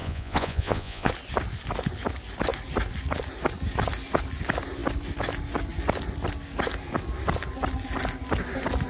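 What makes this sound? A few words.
footsteps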